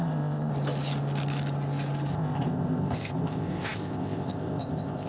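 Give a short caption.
Steady low hum and air noise of the International Space Station's cabin ventilation and equipment, with a few light clicks and rattles as the ARED exercise machine is handled and set up.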